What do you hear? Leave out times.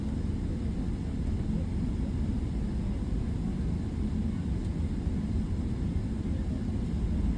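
Steady low rumble of an airliner's jet engines and airflow, heard inside the passenger cabin.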